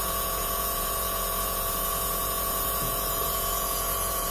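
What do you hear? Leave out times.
A&D CN-233 compressor nebulizer running with a steady electric hum as it pushes air through the nebulizer cup and mask.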